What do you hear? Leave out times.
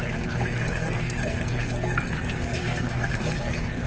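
Small pump-fed terrarium waterfall, water trickling steadily from cup to cup down a spray-foam rockface.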